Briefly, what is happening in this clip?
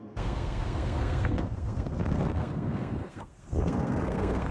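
Skydiving freefall wind rushing hard over an action camera's microphone.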